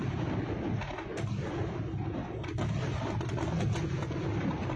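Fireworks display: a continuous low rumble of shell bursts with sharp cracks now and then, one of the sharpest about one and a half seconds in.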